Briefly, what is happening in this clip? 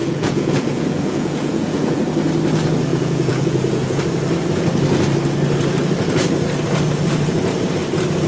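Jet airliner rolling down the runway, heard from inside the cockpit: a steady rumble of wheels and engines that builds louder.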